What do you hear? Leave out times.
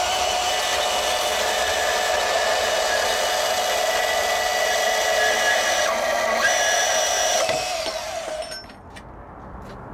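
DeWalt 20V Max DCS374 cordless deep cut band saw cutting through quarter-inch steel angle iron: a steady motor whine with the blade grinding through the steel.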